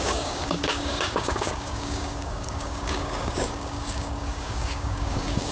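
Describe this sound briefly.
Hands handling a seedling in a plastic pot and working soil with a trowel.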